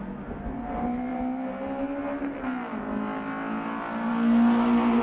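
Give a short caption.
Race car engines under hard acceleration as cars pass.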